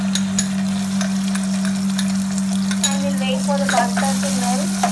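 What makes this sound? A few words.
sizzling butter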